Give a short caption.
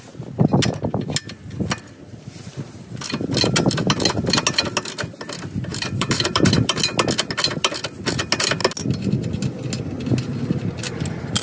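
Hand ratchet clicking in quick runs, with metallic clinks and rattles of tools against the car's front suspension parts.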